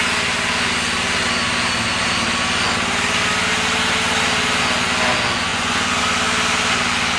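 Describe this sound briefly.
A small engine running steadily, its tone shifting abruptly a few times.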